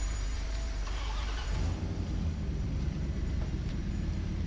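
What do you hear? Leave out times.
Pickup truck engine running at idle.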